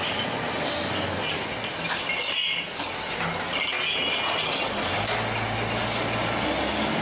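Engine of an old crawler-mounted cable logging yarder running, easing off about one and a half seconds in and picking up again past the middle, with scattered metal clinks and knocks.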